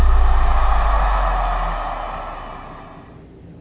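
The close of a live pop concert performance: a deep, steady bass note with a wash of noise above it, fading out over about three seconds to near quiet.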